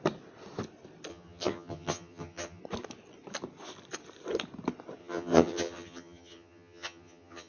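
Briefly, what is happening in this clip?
Knife cutting packing tape and scraping on a cardboard box: irregular scratches, crackles and clicks.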